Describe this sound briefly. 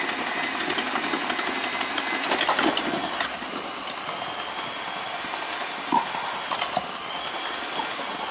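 KitchenAid stand mixer driving its 5KSM2FPA food processor attachment with the 8 mm dicing kit, running steadily with a faint high whine while tomatoes and red peppers are pushed through and diced. A few sharp knocks come through the run.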